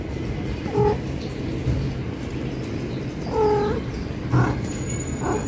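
A kitten meowing twice: a short meow about half a second in and a longer, drawn-out meow about three and a half seconds in. A soft knock follows near the end.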